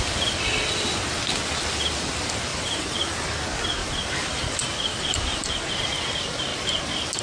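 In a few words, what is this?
ambience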